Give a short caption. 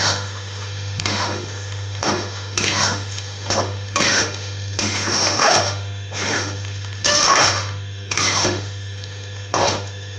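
A metal spoon scraping and clinking against a steel pan as it stirs paneer cubes into a thick masala gravy.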